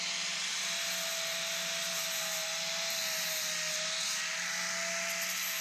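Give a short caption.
Angle grinder running steadily with a constant whine, its disc grinding on steel.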